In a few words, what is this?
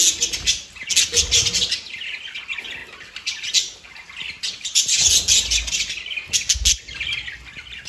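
budgie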